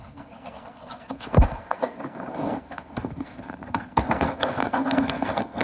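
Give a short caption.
Handling noises while a dust bag is fitted into the bag compartment of a Eureka Victory upright vacuum.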